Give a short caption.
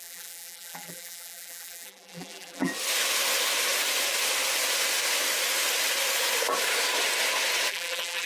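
Cauliflower sizzling in an uncovered aluminium saucepan, with a few light clinks of a utensil stirring.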